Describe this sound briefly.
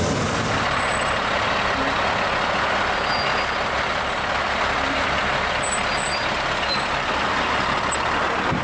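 Military 6x6 tactical truck driving off a hovercraft landing craft's ramp onto sand.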